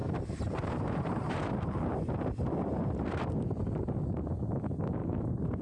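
Wind buffeting the microphone: a loud, steady low rumble with a few stronger gusts.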